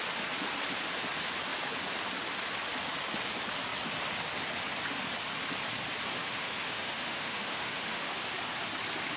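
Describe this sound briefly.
Small waterfall splashing over a rock ledge into a pool, a steady rush of water.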